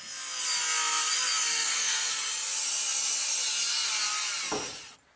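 Cordless circular saw cutting across a new wooden deck board, the blade running steadily through the wood with a whine for about five seconds, then stopping near the end.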